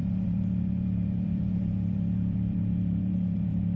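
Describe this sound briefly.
Yamaha MT-07's parallel-twin engine running steadily under way.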